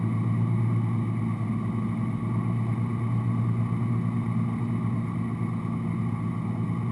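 Wake boat's inboard engine running steadily under way at surfing speed, a constant low drone, with the rush of the churning wake close behind the stern.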